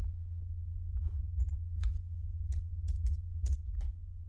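A steady 63 Hz sine test tone from a tone generator, stepped down by 6 dB about three and a half seconds in, which demonstrates how much quieter one doubling of wall mass makes a low frequency. Faint clicking sounds over the tone.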